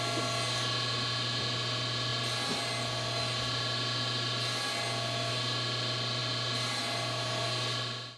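Table saw running steadily with a constant motor hum while a series of shallow passes over the lowered blade clears out a notch in a wooden block. The sound cuts off suddenly near the end.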